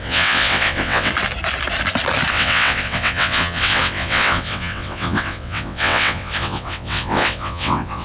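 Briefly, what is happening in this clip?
Small dog playing with a ball on asphalt: scattered scuffs, knocks and rustles of the ball and paws on the pavement.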